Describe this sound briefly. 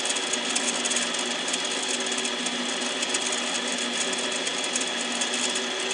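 Harbor Freight 7x10 mini lathe running steadily with a piston spinning in it, its motor and gear drive giving an even, unchanging whine.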